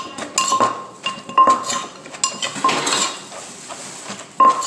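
Wooden pestle knocking into a clay mortar while papaya salad is pounded and turned with a metal spoon. Each knock clinks with a short ring, about once a second, then goes quieter midway before one more sharp knock near the end.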